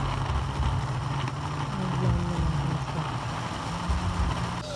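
Electric countertop blender motor running steadily, chopping chilies with a little water into a paste. The sound drops out briefly near the end.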